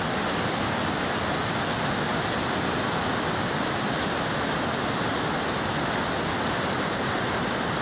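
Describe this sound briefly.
Muddy flash-flood water rushing over a rocky waterfall in a steady, loud whitewater rush; the river is in spate, running fast and hard.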